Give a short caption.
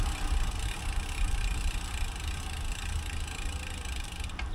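Bicycle rolling along a path: a steady low rumble of tyres and wind buffeting the microphone, with a few light clicks.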